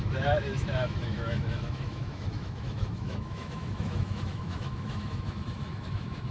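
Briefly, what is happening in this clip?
Steady road and engine rumble of a car driving at highway speed, heard from inside its cabin, with a thin steady whine running over it.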